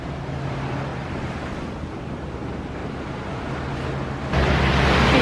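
Steady low hiss with a faint hum: quiet room tone. About four seconds in it gives way suddenly to a louder rush of wind and sea noise outdoors, with wind buffeting the microphone.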